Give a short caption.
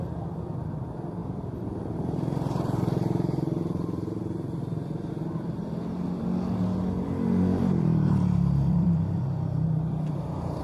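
Small motorbike engines passing close by in a narrow alley.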